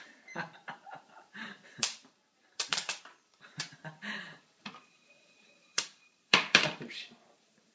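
Popcorn kernels popping in an uncovered frying pan: scattered sharp pops at irregular intervals, the loudest around two and a half seconds in and again around six and a half seconds in.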